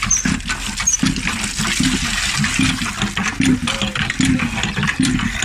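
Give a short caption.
Water from a hand pump gushing and splashing over grapes in a steel bowl and into a concrete trough, with the pump's handle knocking and creaking in a steady rhythm of strokes.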